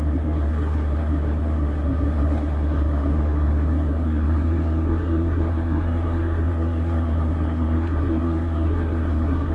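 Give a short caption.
Motorcycle engine running steadily under way, heard on board.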